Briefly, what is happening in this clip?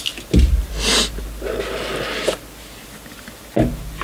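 Trading cards and rigid plastic card holders handled on a table.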